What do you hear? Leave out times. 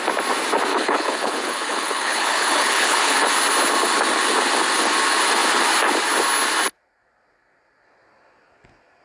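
Motorboat running fast at sea: wind buffeting the microphone and the rush of the churning wake, with the engine underneath.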